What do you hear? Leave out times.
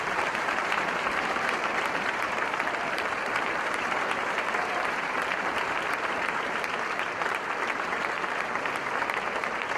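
Large audience applauding: the clapping starts suddenly, holds steady and dense.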